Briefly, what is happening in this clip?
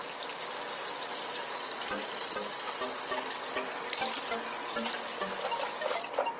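Bathroom tap running into the sink in a steady stream.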